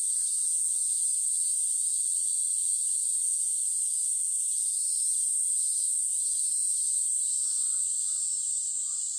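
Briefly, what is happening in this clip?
Insects buzzing in one steady, high-pitched drone.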